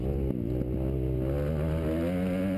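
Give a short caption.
Kawasaki motocross bike's engine revving up and dropping back over and over as the rider accelerates, shifts and slows through the track.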